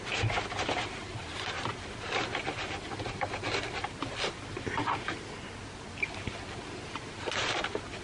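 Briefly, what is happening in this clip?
Soft rustling and scattered light clicks as fabric is handled and repositioned at a sewing machine, coming irregularly with no steady stitching rhythm.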